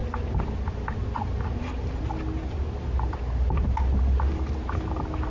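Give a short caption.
Flathead screwdriver driving small screws into a Penn Formula 15LD lever drag fishing reel: scattered, irregular small ticks and scrapes as the blade turns in the screw heads.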